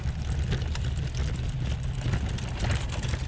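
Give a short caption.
Bicycle riding hard over cobblestones (pavé): a constant heavy low rumble with dense, irregular clattering and rattling from the bike being shaken on the stones.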